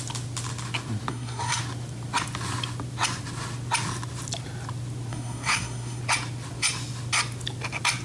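Palette knife scraping across damp watercolour paper in a string of short, scratchy strokes, about one every half second with a pause about halfway through. Each stroke pushes the still-wet paint aside down to the white of the paper to cut feather lines. A steady low hum sits underneath.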